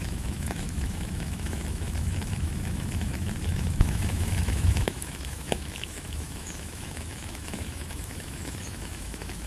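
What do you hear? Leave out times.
Steady rain falling on a puddle, a dense hiss of fine drop ticks.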